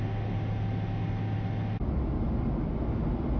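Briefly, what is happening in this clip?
Cabin noise of a Boeing 777-300ER in flight: a steady drone of jet engines and rushing air with a low hum. Its tone shifts abruptly a few times.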